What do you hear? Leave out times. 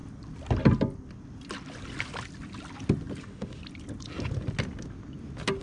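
Knocks, bumps and clatter of gear against the hull of an Old Town Sportsman 106 PDL kayak as a landing net is reached for and lifted.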